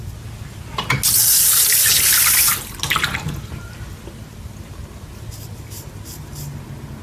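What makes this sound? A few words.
straight razor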